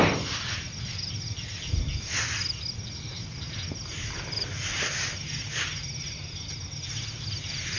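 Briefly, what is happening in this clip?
A cricket chirping in a steady, rapid pulsed trill, heard faintly, with soft rustles of grass and footsteps now and then.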